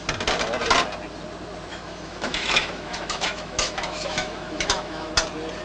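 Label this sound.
cutlery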